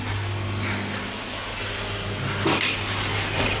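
Steady low hum of an aquarium air pump running in a small equipment room, with two quick knocks close together about three quarters of the way through.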